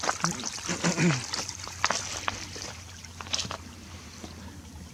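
Shallow stream trickling among rocks and ice. Short voice sounds, not words, come in the first second and a half, and a few sharp clicks follow.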